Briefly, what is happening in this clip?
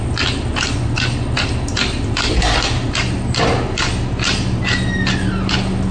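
Hand pepper mill grinding black peppercorns.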